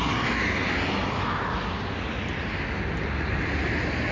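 Steady rushing noise of passing motor vehicles, swelling about a second in and again near the end, over a low rumble.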